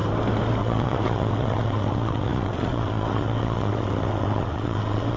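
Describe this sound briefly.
Quad bike engine running at a steady pitch while riding along a gravel track, over a constant rushing noise from wind and tyres.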